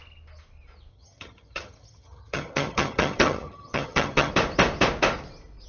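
Hammer striking while a corrugated roof sheet is fixed in place: a few scattered knocks, then two quick runs of strikes at about four a second, the second run longer.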